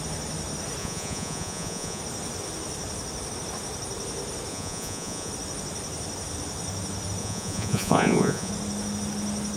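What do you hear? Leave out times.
Steady high-pitched cricket trilling in the background.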